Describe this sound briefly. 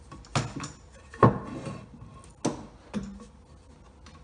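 Scattered wooden knocks and light scrapes as a black walnut workpiece is handled, turned over and set down on a wooden workbench.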